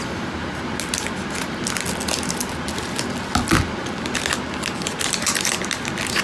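Plastic wrapper of a trading card pack crinkling as it is handled and torn open by hand: scattered faint crackles, with one sharper crack about three and a half seconds in.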